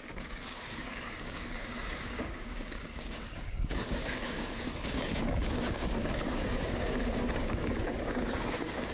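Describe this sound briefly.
Mountain bike riding down a dirt forest trail: tyres rolling over dirt and dry leaves with rattling from the bike and wind rushing over the camera's microphone.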